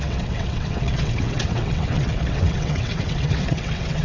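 Water running steadily from a tap, fairly faint, with a couple of light clicks about a second in.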